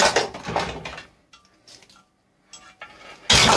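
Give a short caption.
Scrap parts from a dismantled tube TV clattering and clinking as they are handled.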